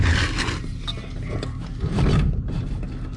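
Irregular knocks and scrapes of hands working around the dishwasher's underside and wiring bracket, with the loudest thud about three-quarters of the way through.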